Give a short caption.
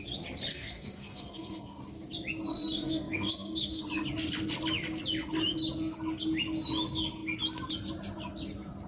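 Birds chirping and singing in quick, repeated high phrases, with short lulls between them.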